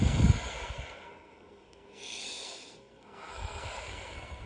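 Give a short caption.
A woman breathing deeply and audibly: about three slow cycles of breaths in and out, a shorter breath alternating with a longer one, the longer breaths carrying a low rumble.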